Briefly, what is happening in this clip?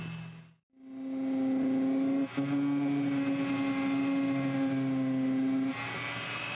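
Dremel rotary tool running with a grinding stone, grinding down the open end of a soldering tip.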